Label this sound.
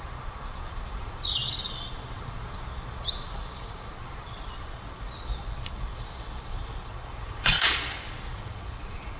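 air rifle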